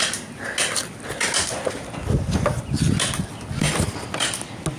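Handling noise from a phone being moved and positioned on a wooden railing: scattered sharp clicks and knocks, with low rubbing and rustling around the middle.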